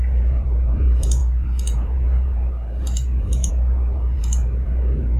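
Five crisp computer mouse clicks, two close together, then two more, then a single one, over a steady low hum.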